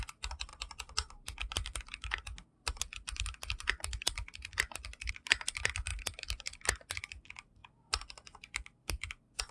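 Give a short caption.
Fast typing on a Keychron Q1 full-aluminium mechanical keyboard with SA-profile ABS keycaps.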